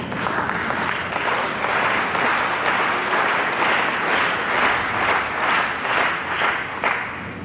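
Crowd applauding, swelling over the first second or so and dying away near the end.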